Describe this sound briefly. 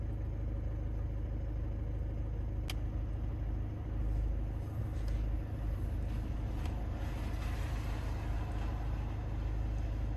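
Volkswagen Jetta's engine idling, a steady low hum heard from inside the cabin.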